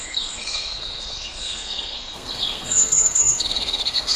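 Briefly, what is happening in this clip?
Small songbirds chirping and calling over a steady outdoor hiss: many short, high chirps throughout.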